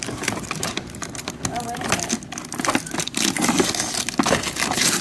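Cardboard toy packaging being handled: flaps and an insert bent and pulled apart, with irregular crinkling and rustling.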